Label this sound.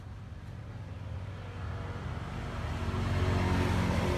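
engine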